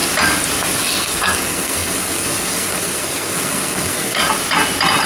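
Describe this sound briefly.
Sliced onions sizzling steadily in hot oil in a frying pan.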